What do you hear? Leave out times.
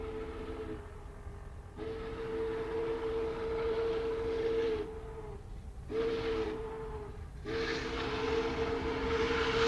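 Southern 2839 steam locomotive blowing its multi-note chime whistle in the grade-crossing pattern: long, long, short, long. Under it is the rumble of the approaching train, which grows steadily louder.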